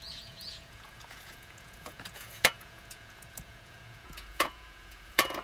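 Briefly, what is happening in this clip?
Small poodle eating dry kibble from a stainless steel bowl: a few sharp crunches and clinks against the metal.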